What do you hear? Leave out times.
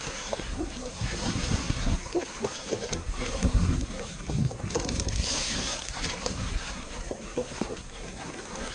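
Wind buffeting the microphone in uneven low gusts, with water splashing against the hull of a fishing kayak on choppy sea.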